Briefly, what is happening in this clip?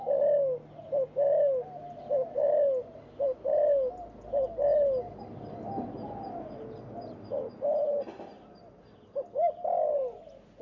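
Caged spotted dove cooing.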